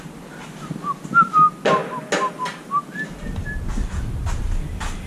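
A person whistling a short run of notes, with a few sharp knocks or clicks of handling among them.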